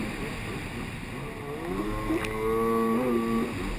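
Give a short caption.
A racing jet ski's engine, heard from on board, revving up and easing off again and again as it rounds the turns, over a steady rush of spray and wind. Two sharp thumps cut through.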